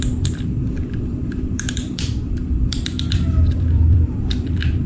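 Irregular groups of sharp little clicks from a Shimano Sienna 1000 FE spinning reel as its front drag knob is turned and unscrewed by hand.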